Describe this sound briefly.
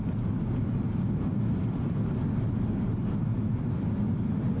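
Steady low drone of cabin noise inside an Airbus A330-300 in flight, engine and airflow noise heard from a window seat beside the wing, even in level throughout.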